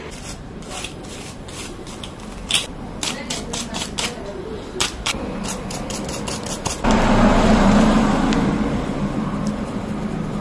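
A run of sharp clicks as an electric dog grooming clipper and its blade are handled. About seven seconds in the clipper is switched on and buzzes steadily.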